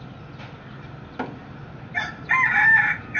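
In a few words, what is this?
rooster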